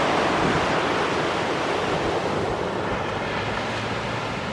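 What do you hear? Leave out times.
Airbus A340-300's four CFM56 turbofans at takeoff thrust: a broad, distant roar that swells as the airliner lifts off and climbs, mixed with surf breaking on the seawall and wind on the microphone.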